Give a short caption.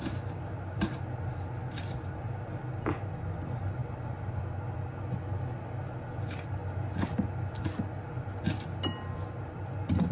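Kitchen food-prep sounds: scattered sharp clinks and knocks of a glass salad bowl and utensils being handled, over a steady low hum.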